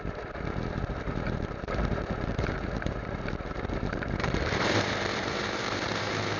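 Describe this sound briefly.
Motorcycle engine running under way, mixed with rough road and wind noise.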